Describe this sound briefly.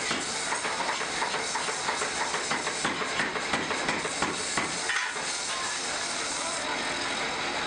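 Belt-driven grinder running with a steel meat cleaver blade held against it, a steady rasping grind that rises and falls as the blade is worked.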